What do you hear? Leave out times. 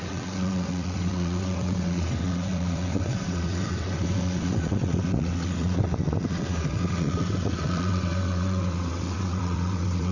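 Rice combine harvester's diesel engine running with a steady low drone.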